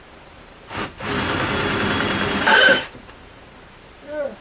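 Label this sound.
cordless drill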